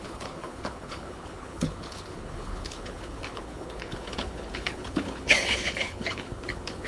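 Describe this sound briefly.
Kittens playing at a sisal scratching post: faint scratching and patter of small paws and claws.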